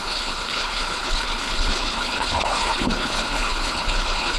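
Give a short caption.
Motorcycle engine running steadily under way on an uphill climb, with road and wind noise.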